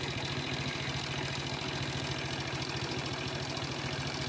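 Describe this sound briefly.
An engine running steadily at idle with a fast, even beat and no change in speed.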